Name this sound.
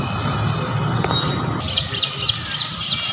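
bird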